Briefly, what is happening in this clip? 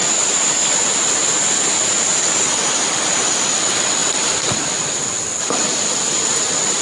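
Rainforest insects calling: a steady, high-pitched insect trill runs throughout.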